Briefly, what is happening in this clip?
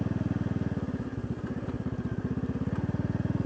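Motorcycle engine running steadily while riding over a rough dirt track, easing off briefly a few times.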